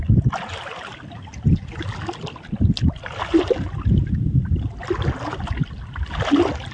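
Shallow seawater sloshing and splashing in soft, irregular bursts, with low knocks, as hands and feet work in the wet sand and water of a tidal flat.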